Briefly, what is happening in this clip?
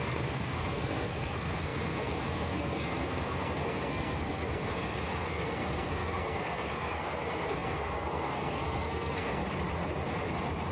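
Passenger train coaches rushing past at speed, the wheels clattering steadily over the rail joints.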